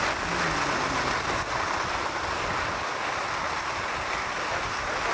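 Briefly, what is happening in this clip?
Skis hissing and scraping over snow, mixed with wind rushing across the microphone, during a downhill ski run: a steady loud rush of noise.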